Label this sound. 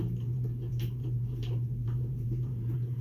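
handling parts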